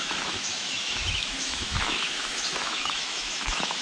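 A few soft footsteps on a sandy dirt track, over a steady outdoor hiss, with faint bird chirps in the background.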